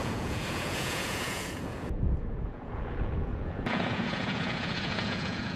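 Heavy storm surf crashing and churning, with wind noise. The sound changes abruptly twice, about two seconds in and again just before four seconds, and a deep thump comes a little after two seconds.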